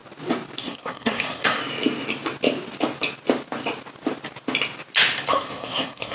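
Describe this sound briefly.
A person chewing a mouthful of chicken nugget close to the microphone: irregular soft, wet mouth clicks and smacks.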